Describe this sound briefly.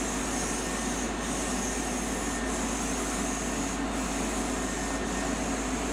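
HVLP turbine paint sprayer running steadily under the hiss of the air-fed spray gun, with the hiss cutting out briefly a few times as the trigger is let off.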